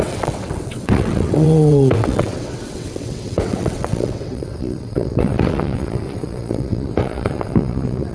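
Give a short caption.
Firecrackers and fireworks going off around a neighbourhood: sharp bangs at irregular intervals, a dozen or so, over a steady background crackle of further pops.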